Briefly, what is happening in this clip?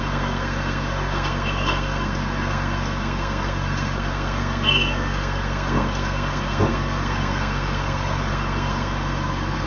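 Small flatbed truck's engine running steadily, driving the hydraulics of the Unic mini crane on its bed while the crane is worked. A few light metal clanks.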